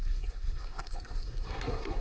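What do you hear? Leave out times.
Water sloshing, splashing and gurgling around a camera dipped under the sea surface, heard muffled through its underwater housing over a steady low rumble.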